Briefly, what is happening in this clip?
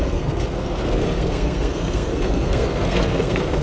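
Four-wheel-drive vehicle crawling along a rough dirt trail, heard from inside the cab: engine running steadily at low revs with its pitch shifting slightly, and scattered clicks and knocks as the vehicle jolts over the ruts.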